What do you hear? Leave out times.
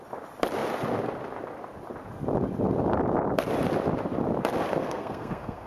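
Aerial fireworks shells bursting in quick succession: many sharp bangs, often overlapping, with reverberation carrying between them.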